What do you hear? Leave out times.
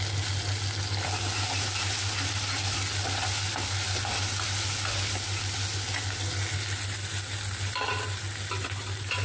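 Chopped onions and garlic sizzling steadily in hot oil in a steel pan for a dal tempering.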